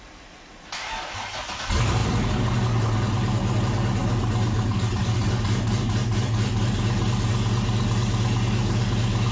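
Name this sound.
car engine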